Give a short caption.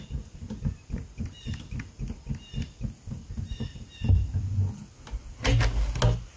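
Plastic oil containers knocking and bumping while hydraulic oil is poured from a larger can into a black plastic jug. A small bird chirps over and over in the background.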